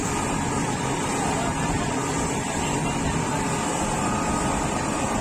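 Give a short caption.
Speedboat running steadily at speed under outboard power, its engine note mixed with the rush of water and wind past the open boat.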